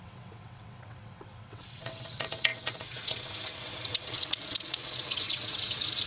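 Sink faucet turned on about one and a half seconds in, running hot water into the basin and splashing, louder as the flow builds. Under it, a low steady hum.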